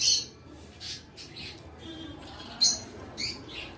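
Close-up eating sounds: sharp, loud mouth smacks while chewing, two close together at the start and two more about three seconds in. Faint chirps of pet birds are heard in the background.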